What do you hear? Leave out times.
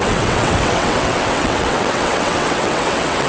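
Steady rushing of water, even and unbroken.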